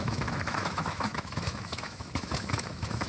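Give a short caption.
Nukeproof Mega Comp full-suspension mountain bike descending a wet trail: tyres rolling and skidding over mud and rock, with the chain and frame clattering in many short sharp knocks over rough ground.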